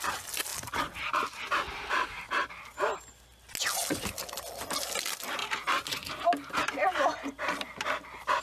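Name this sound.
dog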